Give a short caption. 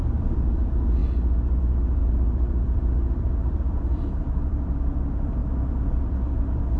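Car cabin road noise: a steady low rumble of engine and tyres as the car pulls away from a traffic light and drives on.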